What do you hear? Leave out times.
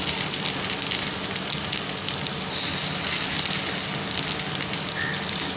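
Kuzhi paniyaram batter sizzling and crackling in hot oil in the cavities of a paniyaram pan, as the half-cooked balls are turned over with a wooden skewer.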